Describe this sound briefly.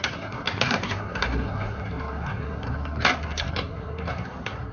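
Marbles rolling and clattering through a plastic building-block marble run.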